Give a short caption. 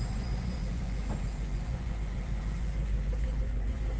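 1959 Ford Thunderbird's V8 engine idling steadily, heard from inside the cabin as a constant low rumble.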